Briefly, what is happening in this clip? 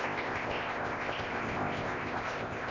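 Congregation applauding: dense, steady clapping.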